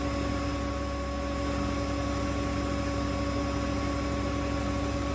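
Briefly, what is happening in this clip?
Whirlpool front-loading washing machine on its high-speed spin (1400 rpm): a steady motor whine and drum hum that holds one pitch, dipping slightly in level now and then.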